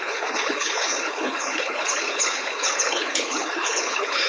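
Shallow stream running over rocks, a steady rush of water, with a faint high chirp repeating a few times a second over it and a single sharp click about three and a half seconds in.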